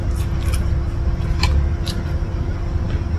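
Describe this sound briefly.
Close-miked chewing and mouth sounds of a person eating nasi lemak with fried chicken by hand, with many scattered short crunches and clicks.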